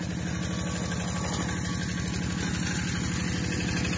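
Two-wheel rice-paddy hand tractor's single-cylinder diesel engine running steadily with a rapid, even chug.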